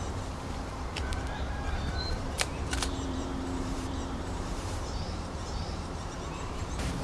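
DSLR camera shutter clicking several times, the loudest about two and a half seconds in, over a quiet steady background.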